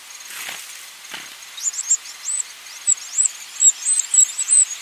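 Eurasian wren nestlings begging at the nest: thin, high cheeps repeated several times a second, starting about two seconds in.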